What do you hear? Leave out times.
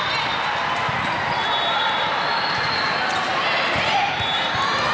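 Sound of a busy volleyball hall: volleyballs bouncing and being struck, athletic shoes squeaking in short chirps on the court floor, over a steady hubbub of players' and spectators' voices in a large echoing sports hall.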